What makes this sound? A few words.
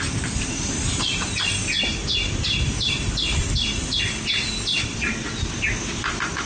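bird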